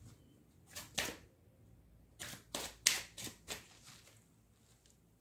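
Deck of angel oracle cards being shuffled by hand to draw a card: faint, scattered card snaps and flicks, bunched together about two and a half to three and a half seconds in.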